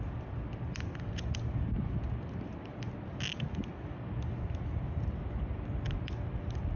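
Eastern gray squirrel gnawing a whole walnut in its shell: scattered sharp clicks and scrapes of teeth on the hard shell, a little longer near the middle, over a low steady background rumble.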